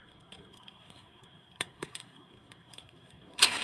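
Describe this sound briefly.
Sliced onions sizzling in hot oil in a metal wok over a wood fire, stirred with a slotted spatula.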